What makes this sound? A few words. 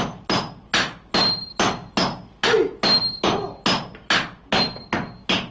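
hammer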